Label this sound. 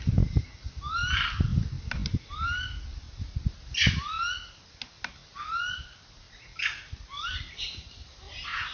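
animal call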